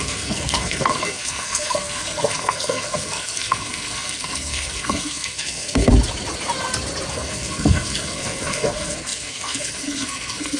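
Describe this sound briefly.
Water running steadily.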